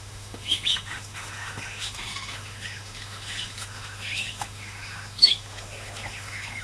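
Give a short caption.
Husky chewing a hard dog chew treat: irregular crunching, crackling and sharp clicks as its teeth work the chew, over a steady low hum.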